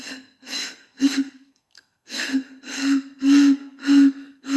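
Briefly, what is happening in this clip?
Short hooting notes blown across the mouth of a brown glass Amstel beer bottle, played in rhythmic groups.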